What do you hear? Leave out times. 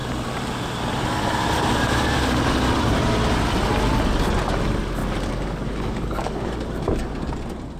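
Subaru Forester's flat-four engine and tyres on a gravel track.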